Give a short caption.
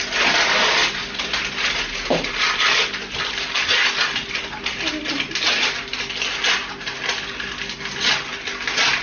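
Parchment paper crinkling and being torn by hand over a metal baking tray, with irregular clinks and scrapes of the tray being handled.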